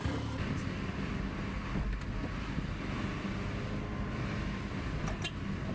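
Car driving along a road, its engine and tyre noise heard steadily from inside the cabin.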